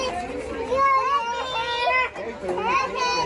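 Young children's high-pitched voices making drawn-out, wordless calls and squeals, two or more overlapping.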